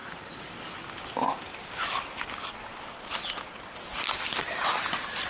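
Footsteps and handling rustle from someone walking outdoors between plant pots, a scatter of soft scuffs and light clicks with two sharp clicks about three-quarters of the way through.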